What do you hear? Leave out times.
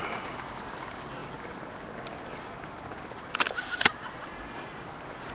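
Downtown street background noise, steady.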